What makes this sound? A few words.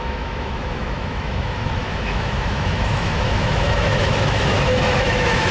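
passenger train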